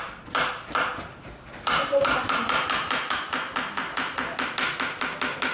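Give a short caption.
Kitchen knife slicing a chayote (güisquil) into rounds on a plastic cutting board: a few spaced cuts.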